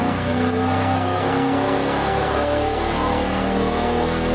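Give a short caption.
A supercharged 427 cubic inch LSX V8, fitted with a Magnuson supercharger, running hard on an engine dynamometer during a full-throttle pull from 3,000 to 7,300 rpm.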